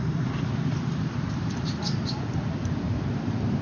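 A quick run of four or five short, high-pitched squeaks about two seconds in, typical of a baby macaque, over a steady low background rumble.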